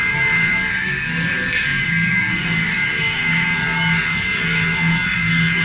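Electric beard clipper buzzing steadily as it trims a full beard, the hum swelling and easing as the blades work through the hair.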